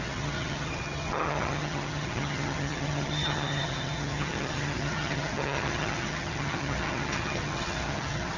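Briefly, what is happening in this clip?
Industrial tunnel baking oven running: a steady mechanical hum with a few sharp knocks scattered through it.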